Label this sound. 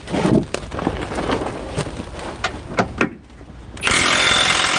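impact wrench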